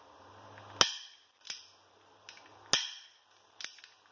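Nanō Paper Pro mini stapler being squeezed shut again and again after reloading. It gives five sharp clicks roughly a second apart: three loud ones with two fainter ones between.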